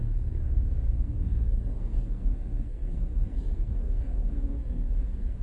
Salos, Lithuania, in the tube (amplified)
some tube for rain water on the ground. small microphones in it. amplified silence.